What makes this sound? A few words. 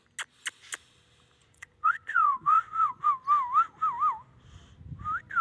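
parakeet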